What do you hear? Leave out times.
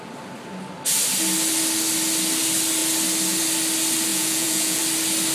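Gravity-feed paint spray gun hissing in long, steady passes with a thin whistle in the hiss.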